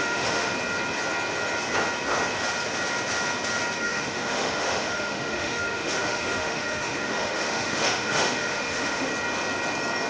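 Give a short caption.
Freight train's autorack cars rolling past, steel wheels squealing with steady high tones.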